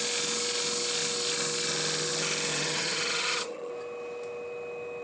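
A hair-shear blade edge being ground against the spinning 800-grit hone plate of a Scimech Flathone sharpening machine, an even grinding hiss from the slight rocking pass that blends an old bevel angle into a new one. The grinding stops suddenly a little over halfway through as the blade is lifted off, leaving the machine's steady motor hum.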